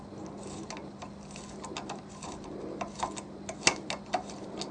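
M5 taper tap being turned by hand into a WD-40-lubricated hole in an aluminium leg tube, cutting a thread: irregular small clicks and ticks, more frequent and louder over the last two seconds, with one sharp click just before four seconds in.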